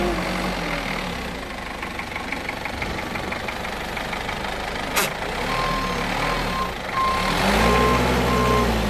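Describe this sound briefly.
Forklift engine revving up and falling back several times as the truck manoeuvres with a bale clamp.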